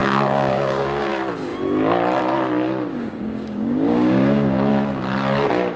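UTV race buggy's engine revving hard under load as it climbs a steep dirt hill, its pitch surging up and dropping back every couple of seconds as the throttle is worked.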